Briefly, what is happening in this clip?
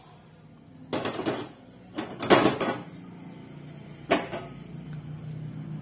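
Metal pan supports being set onto a Rinnai two-burner gas stove's stainless-steel top.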